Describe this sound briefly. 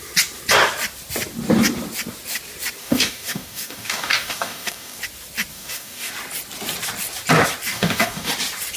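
A cat pawing and biting at a rubber air-blower bulb and its plastic nozzle: a run of light clicks and scratches, with a few louder rustling knocks.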